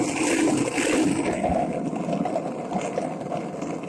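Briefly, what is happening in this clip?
Skateboard wheels rolling on pavement: a steady gritty rumble that swells and eases, broken by frequent sharp clicks and knocks.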